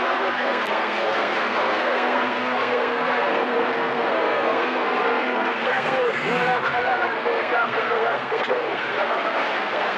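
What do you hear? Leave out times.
CB radio receiver's speaker playing a busy channel.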